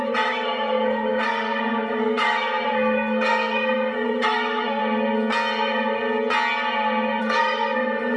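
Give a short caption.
Two swinging bronze church bells of about 450 kg and 380 kg pealing together, heard from inside the belfry.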